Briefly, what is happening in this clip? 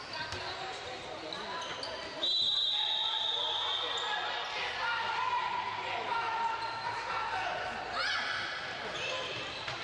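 Handball match play in a large sports hall: a handball bouncing on the wooden court amid indistinct players' shouts.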